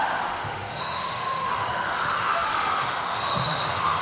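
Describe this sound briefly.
Gym ambience in a large echoing hall: many people talking at once, with balls bouncing on the hardwood floor and short high squeaks coming and going.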